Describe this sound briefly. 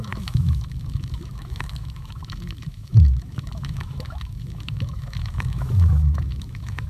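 Underwater sound picked up by a camera in a waterproof housing while snorkeling: a steady, muffled low rumble of moving water with faint scattered clicks. A few dull thumps come through.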